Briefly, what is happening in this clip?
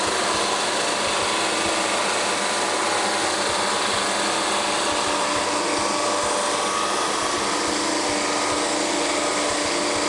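Jet 22-44 OSC oscillating drum sander running with its dust extractor, a steady machine hum and rush.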